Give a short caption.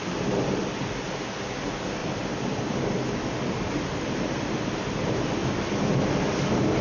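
Thunderstorm: steady rain hiss under rolling thunder.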